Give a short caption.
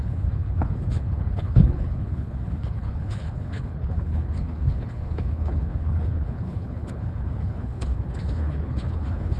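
Steady low rumble of city traffic outdoors.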